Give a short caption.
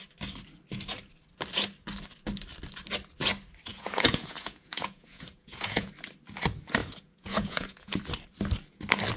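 Paper towel crumpling and rubbing in irregular rustles as silicone is smeared over the raw chipboard edge of a worktop basin cutout to seal it.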